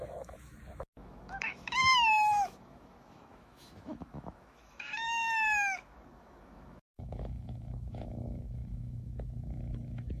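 Black domestic cat meowing twice, two drawn-out meows about a second long each, both sliding down in pitch at the end. Near the end a steady low hum takes over.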